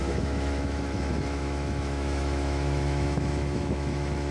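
Outboard motor of a small boat running steadily under way at an even, unchanging speed.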